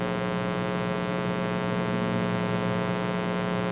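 Steady electrical mains hum with a buzzy stack of overtones and a faint hiss, unchanging throughout, picked up through the pulpit microphone's sound system.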